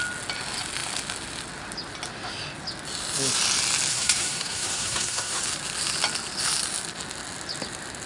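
Pizza slices sizzling in a frying pan: a steady frying hiss that swells about three seconds in, with a few light clicks of utensils against the pan.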